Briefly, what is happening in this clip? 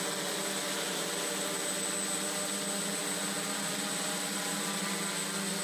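Electric motors and propellers of a multirotor drone hovering, flying with one of its motors removed. It makes a steady buzzing hum with slowly wavering tones and a thin high whine, and grows gradually fainter.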